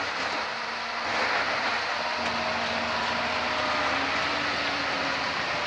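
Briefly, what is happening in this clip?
Heavy 4x4 all-terrain truck's engine running hard under load as the truck crawls through deep mud.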